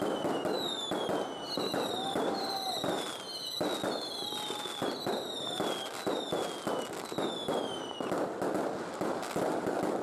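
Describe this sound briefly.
Fireworks and firecrackers going off without a break, a dense run of cracks, pops and bangs.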